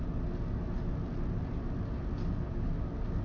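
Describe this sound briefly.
Steady hum of the Echizen Railway MC6001 electric railcar's on-board equipment, heard inside the cab while it stands still at a station.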